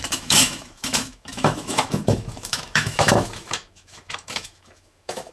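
Craft supplies rummaged on a desk while searching for a rubber stamp: a quick run of clicks, taps and rustles as things are picked up and moved, dying down to a few faint taps in the last two seconds.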